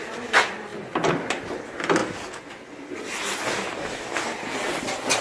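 The cab door of a 1956 Willys truck being opened: a few sharp clicks and knocks from the handle and latch.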